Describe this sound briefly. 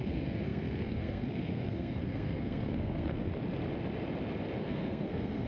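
Ultralight trike's Rotax engine and pusher propeller running steadily in cruising flight, mixed with heavy wind rush over the wing-mounted camera.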